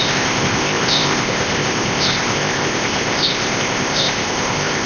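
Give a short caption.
Water running over rocks in a garden stream, a steady rush.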